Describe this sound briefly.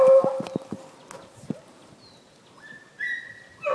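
A pack of beagles giving tongue, hunting a hare by scent.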